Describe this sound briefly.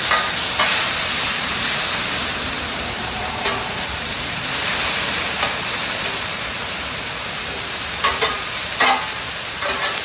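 Diced ribeye sizzling on a very hot steel flat-top griddle, with scattered sharp clinks and scrapes of a metal spatula and scraper turning and gathering the meat on the plate. The griddle is turned up a lot, hot enough that the meat is starting to toast.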